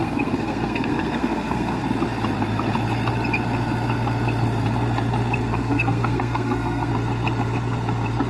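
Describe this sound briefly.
Heavy diesel earthmoving machinery running with a steady low engine drone.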